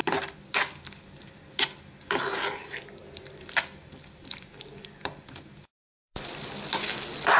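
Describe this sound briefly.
A spoon stirring a thick mushroom masala gravy in a nonstick pan, with scattered clicks and scrapes of the spoon against the pan.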